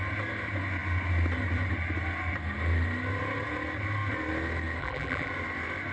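Race car engine running hard at speed on an autocross course, a loud, fairly steady drone that swells briefly about a second and a half and three seconds in.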